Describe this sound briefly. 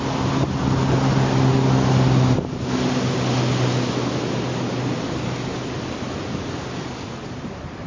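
Hurricane wind blowing hard, a loud steady rush with wind buffeting the microphone.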